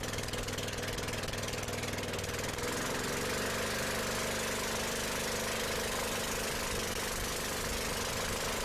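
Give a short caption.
Small 6.5 HP boat engine running steadily, driving a wooden skiff along under way.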